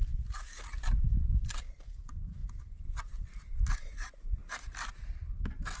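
Small hatchet chopping into a wooden log: a run of sharp, irregular strikes, roughly one or two a second.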